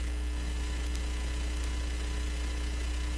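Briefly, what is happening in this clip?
Steady low electrical mains hum with a few faint, unchanging higher tones above it, and no other sound.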